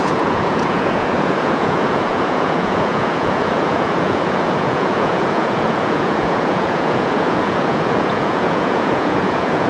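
Steady rushing of flowing river water, an even, unchanging wash of noise.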